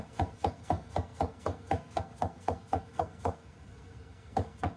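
Chinese cleaver chopping garlic scapes on a wooden cutting board in quick, even strokes, about four a second. The chopping pauses for about a second near the end, then starts again.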